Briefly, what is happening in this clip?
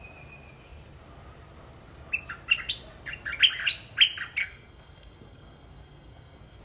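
Bulbuls calling back and forth, a caged decoy bulbul and a wild bird answering it.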